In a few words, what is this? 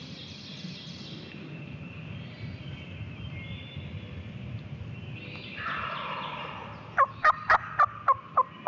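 turkey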